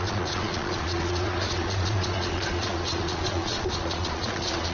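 Lesli Blitzturm strobe firework strobing: a quick, irregular series of sharp crackling pops, about five or six a second.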